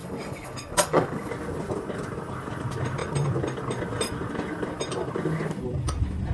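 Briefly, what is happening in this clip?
Three-roll plate bending machine turning a steel sheet as it is curled into a cylinder.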